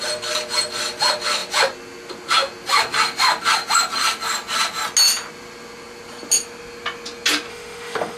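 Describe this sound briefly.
Hacksaw cutting a thin steel pipe clamped in a bench vice.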